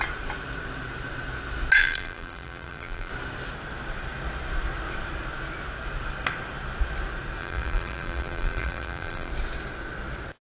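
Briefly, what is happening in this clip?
A hammer striking a glass colour bar against a steel wedge to knock off a chunk.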